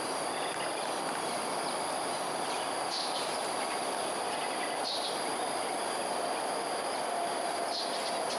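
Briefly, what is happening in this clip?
Steady high-pitched drone of insects.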